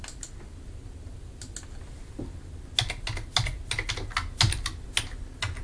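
Computer keyboard keys clicking as a password is typed: two single clicks first, then a quick run of about ten keystrokes starting about two and a half seconds in.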